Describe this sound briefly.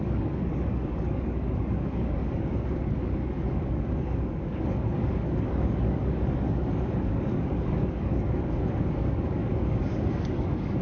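Steady in-flight cabin noise of a Boeing 737 MAX 9 at cruise: the even rush of air and engine noise heard from inside the passenger cabin, with a few faint clicks.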